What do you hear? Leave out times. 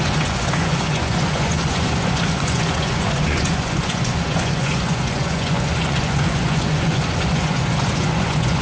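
Pieces of goat udder deep-frying in a pot of oil: a steady sizzle full of fine crackles and occasional sharper pops.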